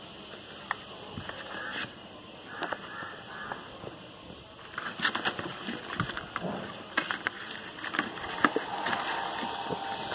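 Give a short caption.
Card and paper inserts of a smartphone box being handled.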